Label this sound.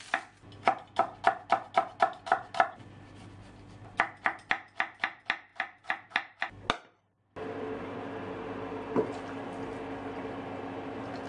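cooking pan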